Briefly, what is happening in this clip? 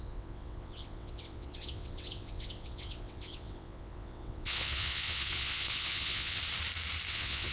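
A bird sings a quick run of about eight repeated high notes.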